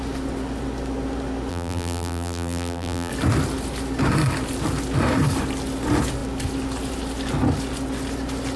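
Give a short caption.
Gloved hands squeezing and kneading raw ground meat mixed with chopped onion, peppers and seasonings in a glass bowl.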